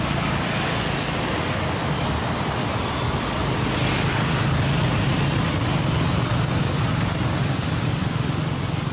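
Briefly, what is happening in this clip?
Steady background noise, a low rumble with hiss.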